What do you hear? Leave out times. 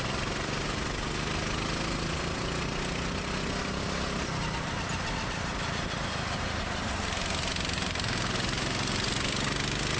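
Go-kart engine heard onboard at racing speed, its pitch climbing and falling again and again as the throttle opens and closes through the corners, over steady wind and tyre noise.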